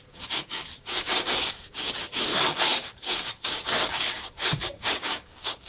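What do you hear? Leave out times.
Knife sawing through a freshly cooked bazlama flatbread on a wooden cutting board.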